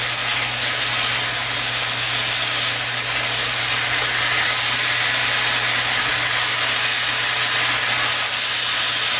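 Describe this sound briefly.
Thin-cut marinated beef short ribs sizzling steadily as they fry in a nonstick pan, with a steady low hum underneath.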